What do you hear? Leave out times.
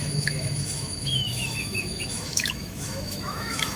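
Outdoor ambience of birds chirping in short quick runs of repeated high notes, with a few small splashes and drips of water from baby macaques sitting in a plastic basin.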